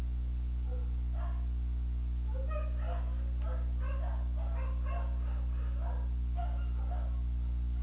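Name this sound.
dog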